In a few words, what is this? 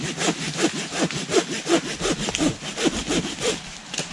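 scraping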